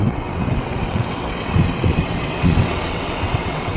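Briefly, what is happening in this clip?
Small indoor RC helicopter's electric motors and rotors whirring in flight.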